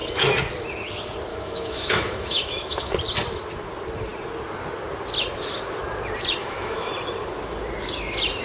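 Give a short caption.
Birds chirping outdoors.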